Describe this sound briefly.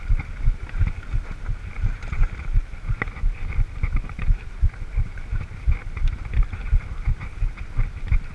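Mountain bike riding over a rough, stony dirt track, heard through a camera carried on the rider: a constant low rumble full of quick, uneven jolts from the bumps, with a steadier rattle above it.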